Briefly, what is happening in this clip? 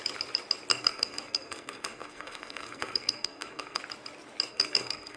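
Small wire whisk beating an egg by hand in a ceramic bowl: rapid, even clicking of the wires against the bowl, coming in louder and softer spells. The egg is being beaten until frothy.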